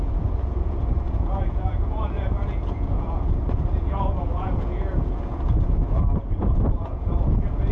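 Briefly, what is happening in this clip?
Steady low rumble of wind buffeting the microphone on a cargo ship's open deck while the ship is underway, with faint, indistinct voices of a group of people.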